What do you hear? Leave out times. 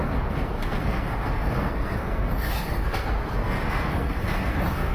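Container flat wagons of a long freight train rolling past: a steady rumble and clatter of wheels on the rails, with brief sharp high-pitched wheel sounds now and then.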